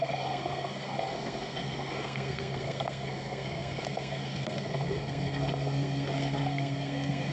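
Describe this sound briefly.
Underwater ambience: the steady low hum of a distant boat engine carried through the water.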